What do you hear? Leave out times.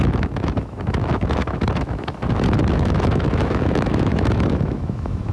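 Twin Honda BF225 V6 four-stroke outboards running at speed on a planing boat, with rushing water, hull noise and wind buffeting the microphone.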